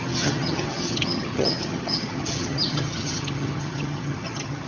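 A few faint, short high-pitched chirps in the first three seconds, with a few small clicks over a quiet background.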